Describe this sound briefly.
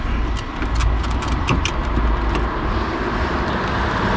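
Steady background of distant road traffic with a low rumble, with a few light clicks of a camper's plastic wheel-arch liner being handled.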